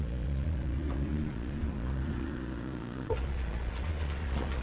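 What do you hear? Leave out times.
Jeep Wrangler Rubicon engine running at low speed, its pitch rising and falling as it is throttled on and off.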